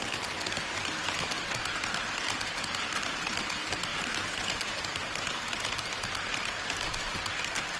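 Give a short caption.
HO scale model trains running on KATO Unitrack: an E5 series Shinkansen model passing close by, its wheels on the rails making a steady rushing rattle with rapid fine clicks.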